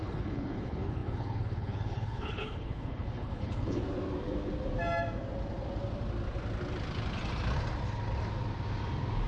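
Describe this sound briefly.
Busy road traffic: a steady rumble of motor engines, with vehicle horns beeping several times.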